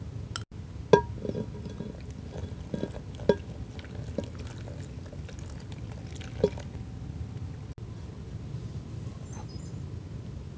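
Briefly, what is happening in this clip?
Water poured from a jug into flour in a ceramic bowl while a hand mixes it into dough.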